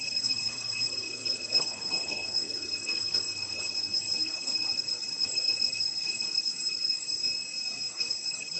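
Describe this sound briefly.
Insects droning steadily at one high, unwavering pitch, with faint rustling beneath.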